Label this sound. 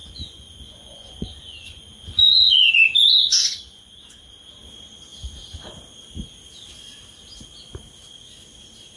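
songbird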